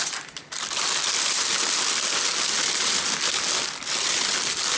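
Plastic mailing bag crinkling faintly as hands handle and fold it back, a run of small crackles that pauses briefly twice.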